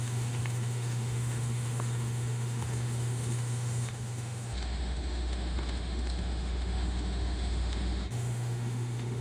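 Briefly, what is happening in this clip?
Steady low hum under an even hiss from a gas stovetop kitchen.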